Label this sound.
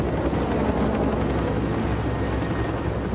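helicopter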